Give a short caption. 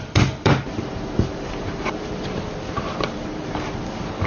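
A knock as bread dough is turned out of a glass bowl onto a bamboo cutting board.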